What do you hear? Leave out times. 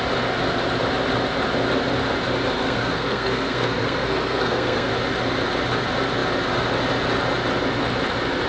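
Bridgeport milling machine's spindle running a small drill bit down into a wooden gunstock: a steady whirring of the bit cutting wood.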